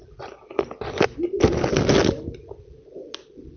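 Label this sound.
footsteps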